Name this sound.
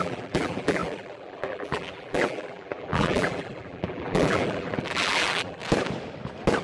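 fireworks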